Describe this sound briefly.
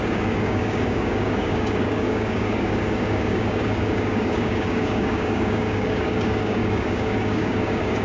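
Combine harvester running steadily as it drives through the field: a constant, even engine and machinery drone.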